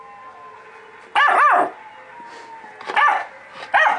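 Puppy barking: a quick double bark about one and a half seconds in, then two single barks about a second apart near the end.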